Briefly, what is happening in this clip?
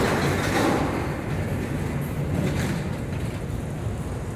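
Autorack freight cars rolling past close by.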